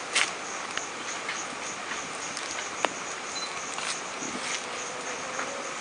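Outdoor ambience with an insect chirping in a steady, evenly pulsing high trill, broken by a few scattered sharp clicks.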